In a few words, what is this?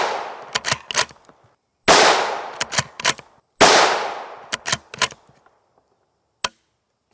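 rifle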